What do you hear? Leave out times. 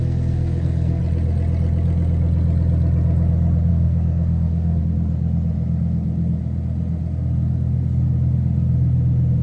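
Lamborghini Huracan Tecnica's naturally aspirated 5.2-litre V10 idling steadily through its exhaust.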